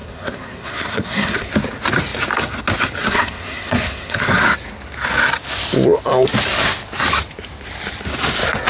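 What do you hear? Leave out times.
Irregular plastic clicks, knocks and scraping from a car's plastic air filter housing being handled and lifted out of its seat in the engine bay.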